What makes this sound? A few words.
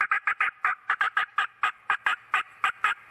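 turkey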